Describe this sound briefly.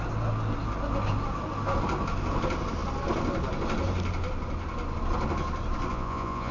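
Irisbus Cristalis ETB18 trolleybus standing at a stop, giving off a steady high electrical whine that slowly sinks a little in pitch, over a low hum.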